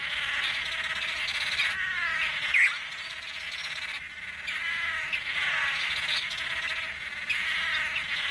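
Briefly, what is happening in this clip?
Chorus of male blue manakins calling during their lek display, many overlapping, repeated calls.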